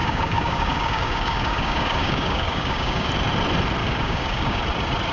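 Motorcycle running on the road while being ridden, with a steady loud rush of engine and wind noise.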